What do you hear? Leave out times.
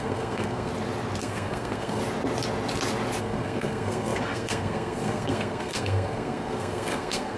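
Tarot cards being handled and set down on a cloth-covered table.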